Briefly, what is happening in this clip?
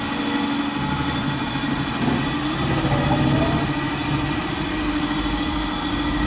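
Steady mechanical hum and rumble of a railway turntable turning with the D51 steam locomotive standing on it under steam.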